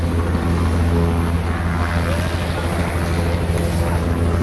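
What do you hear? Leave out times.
Helicopters running on the ground, giving a steady low engine and rotor drone that holds at an even level throughout.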